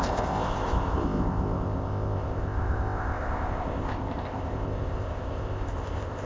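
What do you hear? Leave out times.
Heavy tow truck's diesel engine running steadily, with repeated metallic clinks and rattles of chain and rigging being handled.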